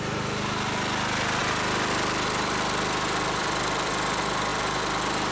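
16 hp Kohler engine on a riding mower running steadily and fairly loud, on a newly fitted replacement carburetor.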